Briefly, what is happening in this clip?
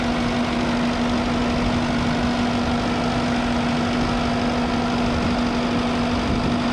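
1959 Massey Ferguson 65 tractor's 3.3-litre four-cylinder diesel engine running steadily.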